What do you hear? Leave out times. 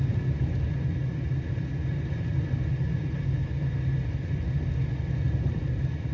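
Steady low rumble of a car driving along a road, engine and tyre noise at an even speed, with a faint steady high tone over it.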